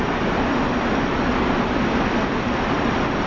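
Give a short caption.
Steady rushing background noise of a factory floor, with no staff strikes standing out.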